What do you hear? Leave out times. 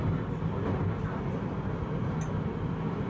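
Beijing Subway SFM05 metro train running, heard from inside the car: a steady low rumble of wheels and traction motors.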